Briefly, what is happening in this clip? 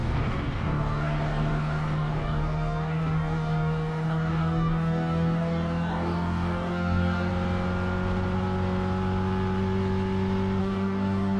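TVR Vixen race car's engine heard from inside the cockpit at racing speed.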